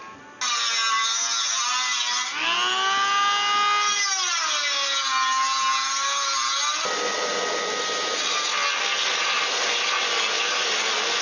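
Dremel rotary tool with a cutoff wheel cutting into a steel car frame, its high whine dipping and recovering in pitch as the wheel bites into the metal. About six and a half seconds in it changes to a rougher, hissing grind as a grinding bit works the edge of the hole.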